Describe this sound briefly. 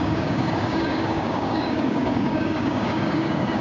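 BNSF diesel locomotives sounding their air horn in three blasts (long, short.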